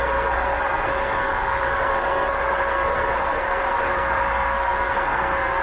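Electric heat gun running steadily, a constant rush of blown air with a steady hum, as it shrinks heat-shrink tubing over a wire connector.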